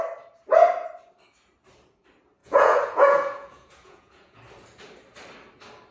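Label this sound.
dog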